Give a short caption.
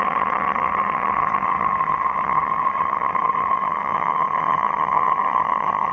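O scale MTH Premier Conrail GP40 model diesel locomotive running, its onboard speaker playing diesel engine sounds over the rolling noise of its wheels on the track.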